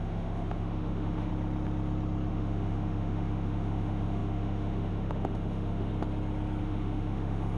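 Diesel engine of an Avant 650i compact loader running steadily at idle, with a few faint clicks. The sound drops out briefly near the end.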